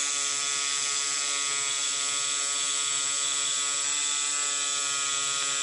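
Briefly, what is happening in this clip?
MPCNC foam cutter at work: the machine's motors whine in several steady tones over a constant high hiss from the needle drive.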